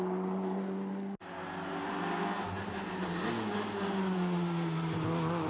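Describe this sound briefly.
Rally car engines at full load, their pitch falling and rising again and again as the cars brake, change gear and accelerate.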